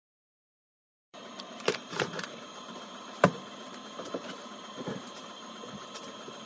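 Dead silence for about two seconds, then workbench handling sounds: scattered small clicks and taps of screws and a cordless drill being handled, with a sharper knock about three and a half seconds in as the drill is set down on the bench.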